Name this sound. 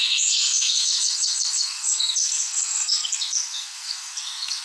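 bird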